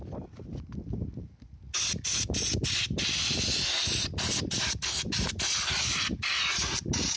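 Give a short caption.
Compressed gas duster can spraying through its red extension straw to blow dust out of an opened printer.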